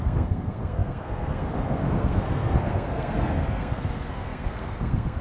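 Wind buffeting the microphone of a moving bicycle, with a city bus passing close alongside: its engine and tyre noise swells about one and a half to three and a half seconds in and fades as it pulls ahead.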